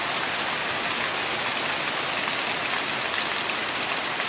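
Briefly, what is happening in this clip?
Heavy rain falling steadily, with water pouring off a roof edge.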